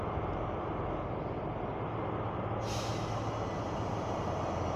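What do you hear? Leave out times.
Diesel engines of two DB Class 218 diesel-hydraulic locomotives running steadily, with a low even rumble.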